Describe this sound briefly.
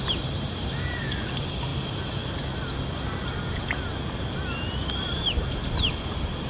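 Birds calling.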